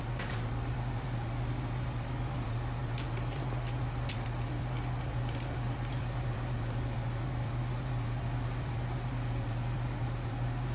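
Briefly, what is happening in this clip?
A steady low mechanical hum throughout.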